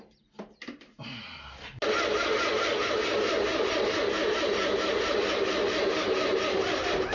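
A few light clicks, then, about one and a half seconds in, the electric starter cranks an antique Murphy diesel engine. It turns over steadily without catching.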